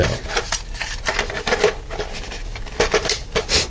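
Plastic handling noises from a toy foam-dart blaster and its parts: irregular clicks, knocks and rustles, with a few sharp clicks about three seconds in.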